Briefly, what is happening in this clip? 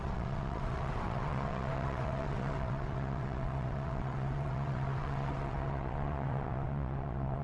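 Hummer H1 driving at freeway speed with the top down: a steady low engine drone under heavy, continuous wind and tyre noise.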